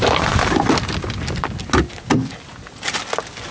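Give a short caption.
Food packages and utensils handled and set down on a metal camp-kitchen table: irregular sharp knocks and clacks, with plastic wrappers rustling between them.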